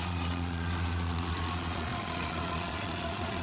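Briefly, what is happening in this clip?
Fiat 480 tractor's three-cylinder diesel engine running steadily, with a faint whine that drifts slowly up and down in pitch.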